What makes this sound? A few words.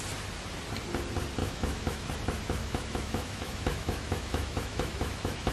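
coloured pencil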